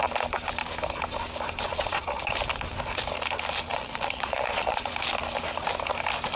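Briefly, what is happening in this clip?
A dog's paws padding and scrabbling up a dry, dusty dirt trail, heard close from a camera strapped to its harness, with irregular scuffs and rig rattle.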